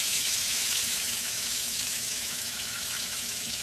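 A tadka of dry red chillies, cumin seeds and freshly added curry leaves sizzling in hot butter and oil in a frying pan, stirred with a spatula. The sizzle is steady and eases a little toward the end.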